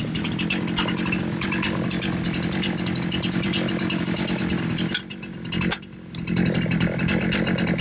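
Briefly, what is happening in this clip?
Chainsaw cutting at full throttle in a plunge and back cut, its pitch dipping and recovering several times as the chain loads up in the wood.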